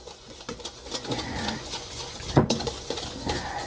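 Light, scattered clinks and taps of kitchen utensils against a bowl or board, with one louder knock about two and a half seconds in.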